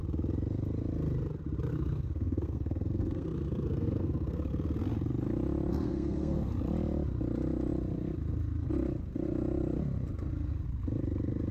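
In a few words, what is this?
dirt bike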